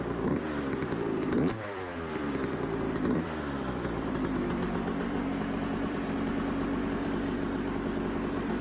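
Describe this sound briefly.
Yamaha YZ125 two-stroke dirt bike engine running just after a kick start. It idles steadily.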